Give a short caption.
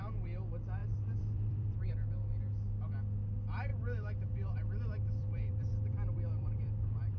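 Steady in-cabin drone of a 1995 Mazda Miata's turbocharged 1.8-litre four-cylinder while driving, holding a constant engine speed.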